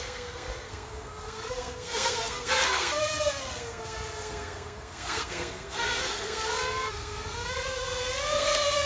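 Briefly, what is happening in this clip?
Emax 250 FPV racing quadcopter flying overhead, its electric motors and propellers giving a buzzing whine whose pitch wavers up and down as the throttle changes.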